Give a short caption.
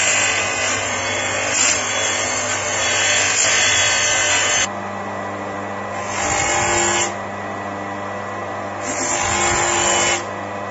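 An electric motor runs steadily with an abrasive disc on its shaft.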